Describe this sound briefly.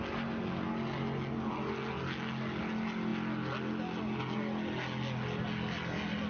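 Motorboat engines running at speed, a steady drone with a hiss over it.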